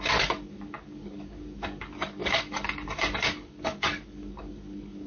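Light clicks, taps and small rattles of plastic model-truck parts being handled and fitted onto the chassis, a dozen or so separate clicks with short pauses between them.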